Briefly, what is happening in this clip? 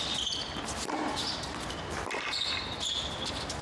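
A tennis rally on a hard court.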